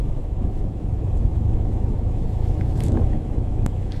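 Motorcycle engine running steadily under way, with wind rushing over the microphone and two brief clicks about three and four seconds in.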